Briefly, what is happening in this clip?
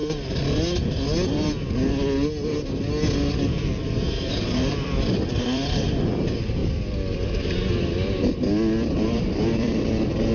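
Yamaha YZ125X's single-cylinder two-stroke engine under way, revving up through each gear and dropping back again and again as the throttle opens and closes.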